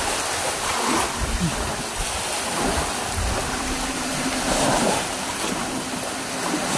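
Steady rushing noise of wind and water, with an uneven low rumble underneath.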